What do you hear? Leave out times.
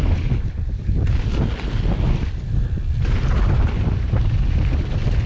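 Heavy wind buffeting on an action camera's microphone during a fast mountain bike descent, a dense low rumble with tyre noise and frequent knocks and rattles from the bike over the dirt trail.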